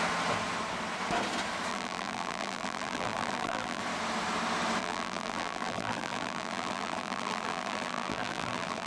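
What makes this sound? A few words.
impact compactor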